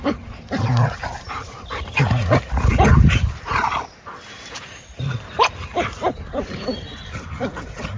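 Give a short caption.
Several dogs play-fighting, a German Shepherd with a black puppy and small terrier-type dogs, giving scattered barks and yaps.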